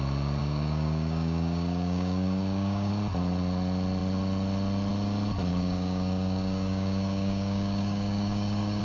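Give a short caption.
Yamaha MT-09 Tracer's three-cylinder engine through an Akrapovic titanium racing exhaust, heard from the rider's seat while riding.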